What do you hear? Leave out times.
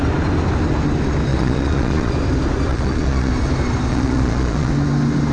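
Snowmobile engine running at trail speed, heard from on board the sled, its pitch drifting slightly up and down as the throttle varies, over a constant rush of wind and track noise.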